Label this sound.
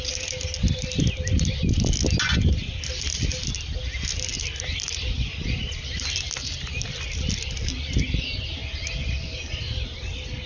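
fishing net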